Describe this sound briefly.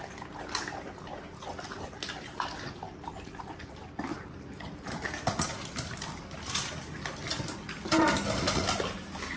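Dogs chewing and crunching raw chicken, with irregular wet crackling and clicking as bones break, and slurping and licking at a stainless steel bowl.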